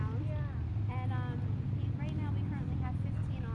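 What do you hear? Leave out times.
Wolfdogs whining and yipping in short, wavering high-pitched glides that come and go, over a steady low rumble.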